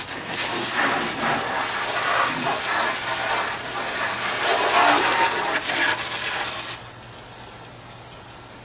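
Water spraying from a garden hose onto a car, a steady rushing hiss that stops about six and a half seconds in, leaving only a faint background.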